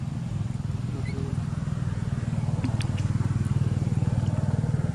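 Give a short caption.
A small motor running steadily in the background, a low even drone.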